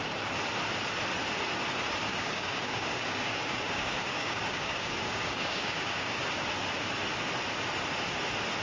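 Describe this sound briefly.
Heavy monsoon-style downpour: dense, steady rain hiss with no let-up.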